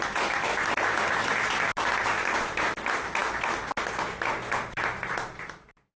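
Small audience applauding, many hands clapping at once with single claps standing out close by. It cuts off suddenly near the end.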